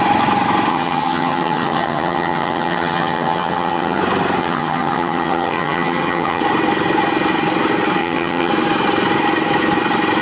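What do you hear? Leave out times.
Small single-cylinder air-cooled petrol engine of a walk-behind power tiller running steadily under load as its rotary tines churn thick wet clay mud.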